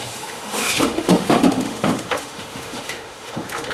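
Brake rotor being cleaned in a parts washer: solvent running and splashing, with irregular scrapes and clinks of the metal rotor, loudest about a second in.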